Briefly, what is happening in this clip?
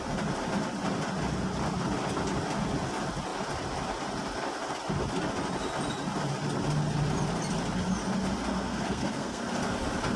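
Steady road noise from inside a moving car on a wet street: tyres hissing on wet asphalt over the engine's running note, with light rain that is starting to ease.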